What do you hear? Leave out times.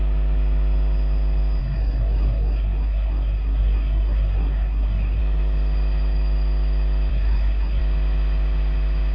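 Loud, steady electrical hum with a buzz of overtones, unchanging throughout. Underneath it, passenger coaches roll faintly past.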